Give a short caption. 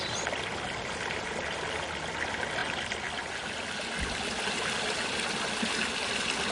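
Small mountain stream flowing and splashing over rocks, a steady rush of water.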